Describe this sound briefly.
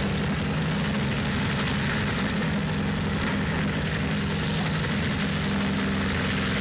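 Modified pulling tractor's engine running loud and steady at idle while it sits hooked to the sled before its pull.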